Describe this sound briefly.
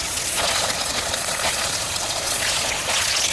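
Tap water running in a stream onto leafy greens in a plastic basin, splashing as a hand rinses the leaves.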